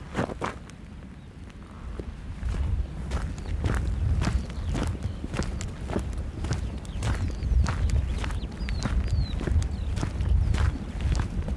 bei frankenheim - freies feld
Produktion: Deutschlandradio Kultur/Norddeutscher Rundfunk 2009